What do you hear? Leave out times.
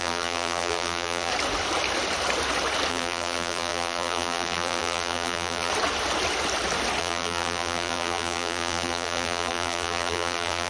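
Shallow rocky creek rushing steadily over and around stones.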